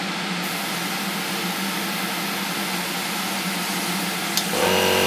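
Steady hiss of an Iwata TRN1 trigger airbrush spraying primer over the rush of a spray booth extractor fan. Near the end a click, then a motor starts with a steady hum: the air compressor cutting in.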